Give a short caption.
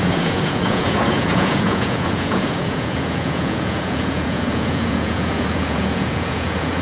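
Inside the cabin of a 1999 NovaBus RTS transit bus: its Cummins ISC inline-six diesel engine running under a steady, even rumble of road and body noise.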